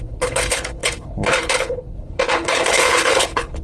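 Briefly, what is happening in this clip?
Loose granular bonsai substrate falling from a Chinese elm's root ball and rattling into a clear plastic tub, in four bursts as the root ball is lifted from its pot and shaken.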